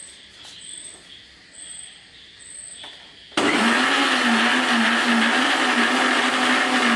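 Electric mixer grinder starting abruptly about three and a half seconds in and running at full speed, grinding a coarse mint-and-coconut chutney with only a little water. Right at the end it is switched off and its pitch begins to fall as the motor spins down.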